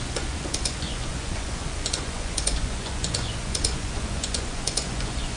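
Light, irregular clicks of a computer keyboard and mouse, often in quick pairs, over a faint steady low hum.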